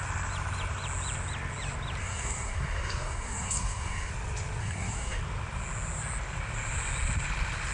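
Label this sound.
ambience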